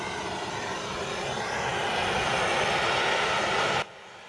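MAP-gas hand torch burning with a steady roaring hiss as its flame heats a rust-seized axle nut. The sound drops suddenly about three and a half seconds in to a much fainter steady hiss.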